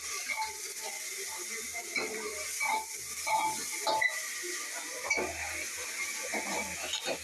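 Oil sizzling steadily in an aluminium pressure cooker while a metal ladle stirs, with scattered knocks and scrapes of the ladle against the pot.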